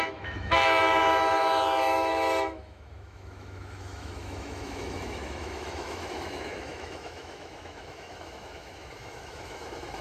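MBTA commuter train's locomotive horn sounds a short blast, then a longer blast of about two seconds. The train's coaches then pass close by with a steady noise of wheels on rail that slowly fades.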